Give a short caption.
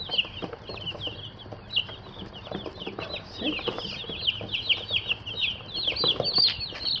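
A flock of about thirty day-old broiler chicks peeping continuously, many high, short chirps overlapping with no break.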